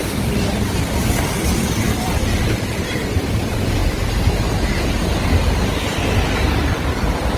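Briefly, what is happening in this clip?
City street ambience: road traffic passing on a nearby road, heard as a steady low rumble and hum of engines and tyres.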